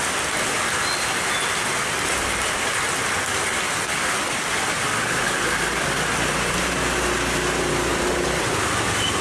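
Steady outdoor hiss on a wet street, with a low rumble that builds through the second half and cuts off about a second before the end.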